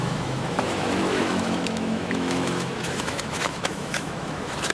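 A motor vehicle's engine hums in the street. From about three seconds in, a run of quick, sharp taps follows as a knife chops through the roti on the counter.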